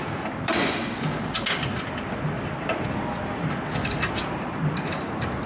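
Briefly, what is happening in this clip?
Small metal clicks and clinks as battery fittings are handled and fastened by hand.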